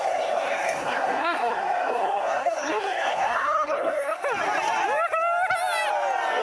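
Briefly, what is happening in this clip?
Crowd of spectators at a water buffalo fight, shouting and calling out, many voices overlapping at once.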